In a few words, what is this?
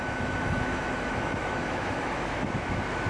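machinery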